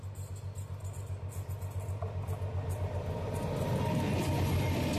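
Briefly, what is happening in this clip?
Freight train hauled by a ČD Cargo class 742 diesel locomotive approaching.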